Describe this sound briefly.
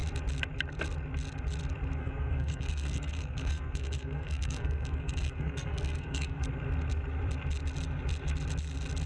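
Steady low rumble of wind and road vibration on a bicycle-mounted GoPro Hero camera as the bike rides along a road, with motor traffic passing close alongside.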